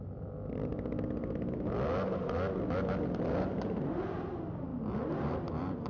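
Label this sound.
motorcycle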